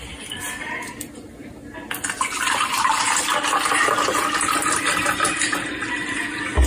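Water poured in a stream into a plastic measuring cup for about five seconds, with a thump near the end as something is set down.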